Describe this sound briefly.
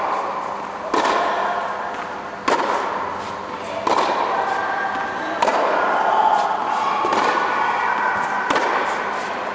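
Tennis balls struck by rackets in a steady rally.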